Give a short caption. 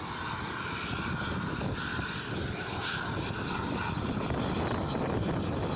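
Mexican Navy military helicopter running on the ground, its turbine engine and rotor making a loud, steady noise.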